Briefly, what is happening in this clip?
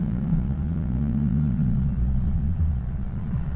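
Car cabin noise while driving: a steady low engine and road rumble, with the engine note rising and falling several times as the car speeds up and slows.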